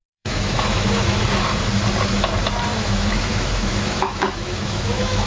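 Diced bottle gourd and tomato frying in oil in a non-stick kadai, with a steady sizzle as a spoon stirs and scrapes through it. There are a few sharp spoon knocks about four seconds in, and the sound cuts out completely for a moment just after the start.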